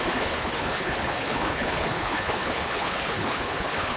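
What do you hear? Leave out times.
Steady, loud wind rush over the microphone of a 360 camera mounted on a moving racing kart, an even hiss with a faint constant high whine through it; no engine note or change in speed stands out.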